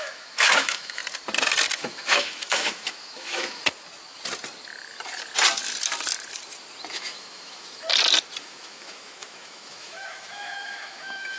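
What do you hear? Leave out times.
Machete blows on bamboo.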